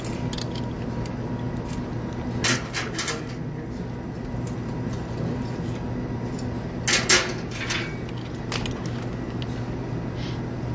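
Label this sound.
ratchet wrench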